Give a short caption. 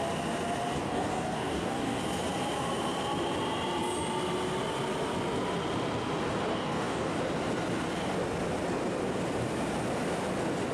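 JR West 225 series electric multiple unit pulling away from the platform.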